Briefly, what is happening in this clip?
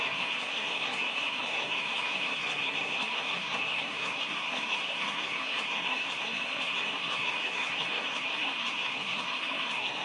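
Fordson New Performance Dexta tractor engine turned over on its starter motor, with a steady high whine.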